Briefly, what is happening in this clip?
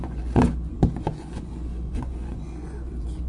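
Clear plastic slime tubs handled and gripped close to the microphone: a few scattered light clicks and knocks.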